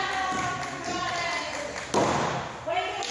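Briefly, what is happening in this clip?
Raised voices shouting in a large hall, drawn-out and continuous.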